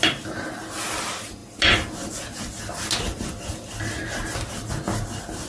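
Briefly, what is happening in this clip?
Wooden rolling pin rolling back and forth over a stack of thin dough rounds on a silicone mat. A faint rubbing, with a few light knocks.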